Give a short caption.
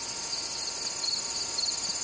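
Evening chorus of insects: a steady high-pitched pulsing trill.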